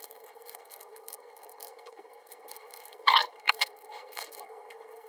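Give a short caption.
A YJ MGC 5x5 magnetic speedcube being turned by hand: scattered faint clicks of its layers turning.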